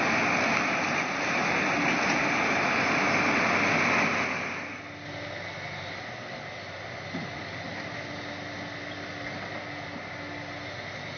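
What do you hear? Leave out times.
Sumitomo SH350 LHD hydraulic excavator's diesel engine running steadily while it digs rocky soil.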